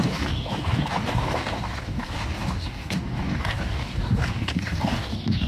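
Water sloshing and splashing in a plastic wading pool as two dogs wade and move around in it, with irregular splashes and knocks.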